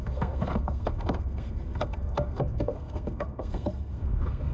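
A quick, irregular run of sharp clicks and knocks from fish and gear being handled on a plastic kayak, over a steady low rumble of wind on the microphone.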